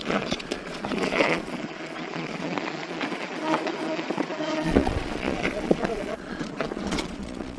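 Mountain bike rolling down a loose gravel and rock trail: tyres crunching over stones and the bike rattling, with many sharp clicks and knocks. A deeper rumble joins about five seconds in.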